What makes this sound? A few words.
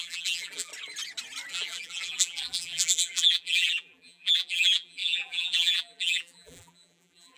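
budgerigar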